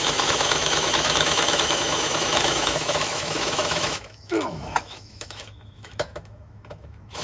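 Cordless drill boring a bolt hole up into the metal underside of the truck body, running hard for about four seconds with a fine chattering rattle, then stopping suddenly. A few short knocks and clicks follow.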